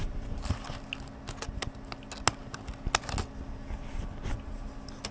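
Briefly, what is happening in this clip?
A laptop keyboard being pulled apart by hand: its thin backing sheet and membrane film tearing and crinkling, with irregular snaps and clicks of plastic keycaps and scissor clips coming loose.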